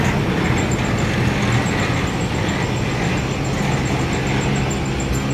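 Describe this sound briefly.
Machinery running steadily with a low, even hum: the manure belt conveyor of a layer-hen house carrying droppings up to its discharge end.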